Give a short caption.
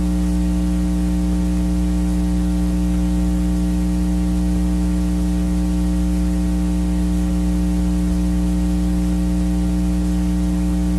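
Steady electrical hum with several fainter overtones and a light hiss, unchanging throughout: the empty soundtrack of silent film footage, with no recorded sound of its own.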